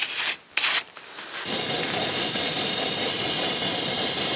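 Camp stove burner hissing steadily, starting suddenly about one and a half seconds in after a few faint handling noises.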